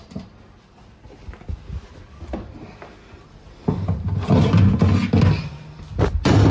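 A small click as the oven's timer knob is turned off. Then, from about four seconds in, a foil-lined metal baking tray is pulled out over the oven's wire rack: a series of clattering knocks and scrapes, the loudest scrape near the end.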